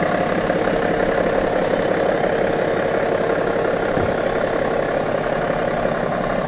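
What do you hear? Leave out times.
BMW 7 Series engine idling steadily while the car is moved by remote-control parking from the Display Key.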